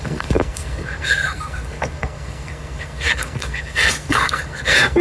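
A man laughing quietly in breathy, wheezing gasps, the laughs getting a little louder near the end, over a low steady hum.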